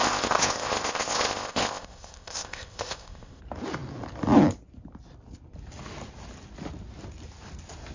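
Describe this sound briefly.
Plastic snack packaging and plastic bags crinkling as items are handled and packed into a suitcase. The crinkling comes in irregular bursts.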